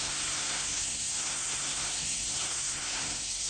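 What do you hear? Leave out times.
A pressurised spray hissing: a few short bursts.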